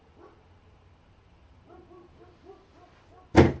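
A run of short barks from a distant dog, faint, then a single sharp thump near the end, by far the loudest sound.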